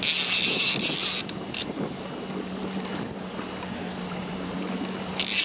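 A fishing reel's drag buzzing twice, each time for about a second, near the start and again near the end, as the hooked king salmon pulls line off. A steady low hum from the boat's motor runs underneath.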